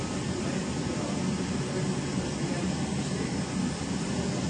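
Studer S41 CNC cylindrical grinder running inside its enclosure, a steady, even mechanical noise.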